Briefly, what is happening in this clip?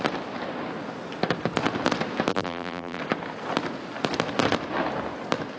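Fireworks display: aerial shells bursting one after another, a rapid, irregular run of sharp bangs with crackling between them.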